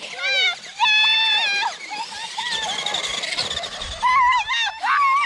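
High-pitched shouting and cheering: a short call at the start, then several long, drawn-out yells, with more shouts near the end.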